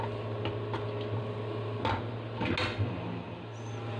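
Spatula stirring fried rice in a metal wok, with light scrapes and taps and two sharp clanks against the pan a couple of seconds in, over a steady low hum.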